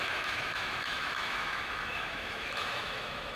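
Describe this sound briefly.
Players' voices and shouts echoing in a large gymnasium, dying down steadily, with scattered sharp taps and knocks from the court.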